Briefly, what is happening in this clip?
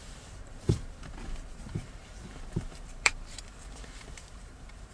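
Steady low rumble of a car, with scattered sharp clicks and knocks over it.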